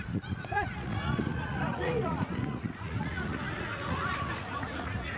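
Several voices shouting over one another during play: players and onlookers at a seven-a-side football match calling out as the ball is carried forward.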